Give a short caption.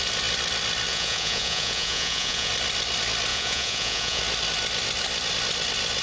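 Stihl MS461 chainsaw's two-stroke engine running at a steady speed, fitted with a swapped-in MS360 ignition coil for a timing check.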